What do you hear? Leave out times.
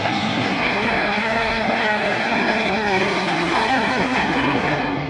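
Top Fuel dragster's supercharged nitromethane V8 running, a loud continuous noise broken by three short gaps at edits, with a voice heard beneath it in places.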